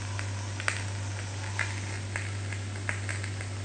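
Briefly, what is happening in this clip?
Small flames in foil-lined metal cups burning with a faint, steady sizzle and crackle, broken by scattered sharp clicks, over a steady low hum.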